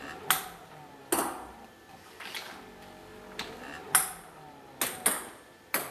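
Sharp, hard clicks of ping pong balls being struck by a stepper-motor-driven hitting arm and bouncing on the tabletop, about nine in all at uneven spacing, a few in quick pairs.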